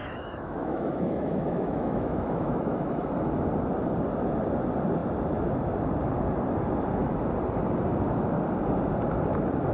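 Whitewater rapid rushing steadily, growing louder about half a second in, with a couple of short clicks at the very start.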